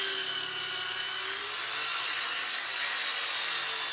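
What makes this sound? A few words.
angle grinder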